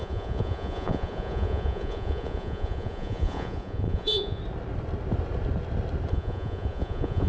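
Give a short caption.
Motorcycle riding at a steady cruising speed: constant engine, tyre and wind rush on the helmet microphone.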